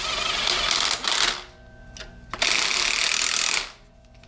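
Cordless power driver running a bolt into the engine in two bursts of about a second each, the bolt going in hard.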